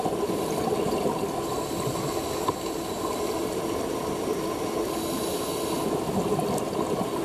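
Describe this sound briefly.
Underwater sound through a dive camera's housing: a steady hum and rushing noise.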